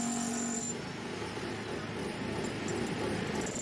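A motor-driven tool or machine running steadily with a dense mechanical noise. A humming tone over it stops about a second in.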